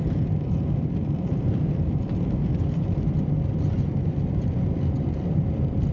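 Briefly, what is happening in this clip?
Airliner's jet engines heard from inside the cabin at low thrust while taxiing.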